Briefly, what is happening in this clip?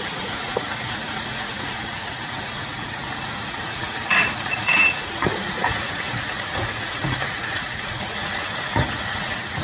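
Shredded chicken with onion and garlic sizzling in a nonstick frying pan over a gas flame: a steady hiss. Scattered clicks and taps of a utensil against the pan come through it.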